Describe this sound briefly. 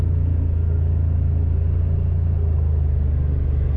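Motor vehicle engine running steadily while driving on the road, a low drone with road rumble.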